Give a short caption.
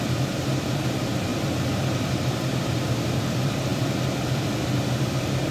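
A steady low motor hum with an even rushing noise, unchanging in level.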